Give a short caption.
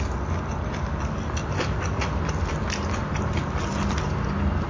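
Close-miked chewing of crispy fried snacks, with sharp crunches scattered irregularly throughout as the crisp pieces break.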